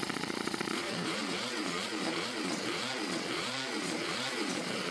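Bored-out OS FS-40s single-cylinder four-stroke model engine running on a dyno. About a second in, its speed starts swinging up and down again and again, rising and falling in pitch less than a second apart, and it settles to a steady note near the end.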